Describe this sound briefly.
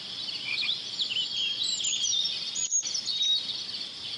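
Night chorus of small frogs: many rapid chirping calls overlapping in a steady high-pitched din.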